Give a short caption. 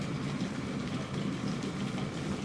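Glass electric kettle rumbling steadily as the water nears 100 °C and vapour bubbles begin to persist and rise: the approach to a full boil.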